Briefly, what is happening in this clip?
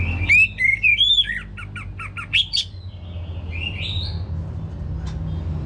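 Orange-headed thrush singing.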